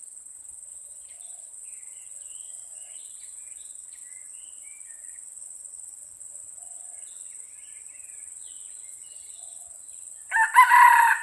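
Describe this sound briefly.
A red junglefowl rooster crowing, two short crows.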